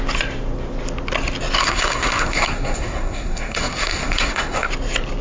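A small cardboard raisin box handled in the fingers as raisins are picked out of it: faint, scattered clicks and rustles, with a few sharper clicks near the middle.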